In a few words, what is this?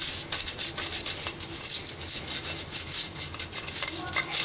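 toothbrush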